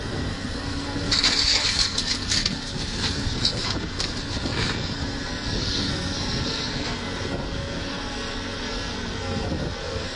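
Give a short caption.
Cat 320 hydraulic excavator's diesel engine working under load as it digs and swings, with several bursts of laterite gravel rushing and clattering into a steel dump-truck bed as the bucket empties.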